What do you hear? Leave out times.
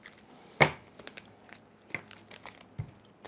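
Small plastic bag of screws being opened and handled: faint crinkling with a few scattered sharp clicks.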